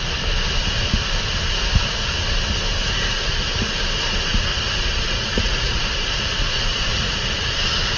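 Wind buffeting an action camera's microphone, a rough low rumble over a steady hiss, with a few faint taps.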